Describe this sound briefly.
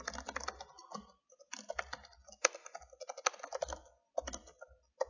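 Fast typing on a computer keyboard: runs of rapid keystrokes broken by short pauses.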